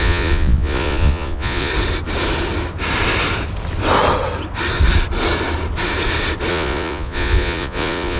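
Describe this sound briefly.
A hiker's heavy huffing and puffing through a face mask while climbing steep stairs, the breaths coming in a quick, even rhythm.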